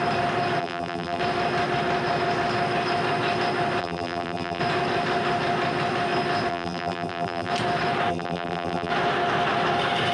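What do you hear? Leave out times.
Metal lathe running with a steady whine, its chuck spinning a 4-inch ductile iron bar.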